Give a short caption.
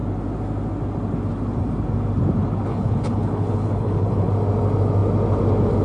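InterCity 225 electric express train led by a Class 91 locomotive approaching along the main line, its sound growing steadily louder, with a steady low hum underneath and a few faint clicks.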